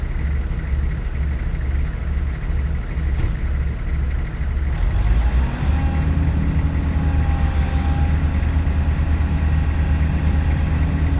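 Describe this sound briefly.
Truck's diesel engine idling, heard from inside the cab: a steady, pulsing low hum.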